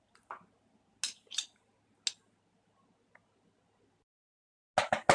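Metal spoons clinking and scraping against each other as butter is scraped into a plastic measuring cup, a handful of separate short clinks. Near the end a fast run of loud sharp knocks begins.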